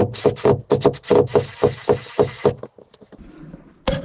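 A screw being driven into a wall plug in a brick wall: a quick series of about ten sharp knocks, roughly four a second for nearly three seconds, then one more knock near the end.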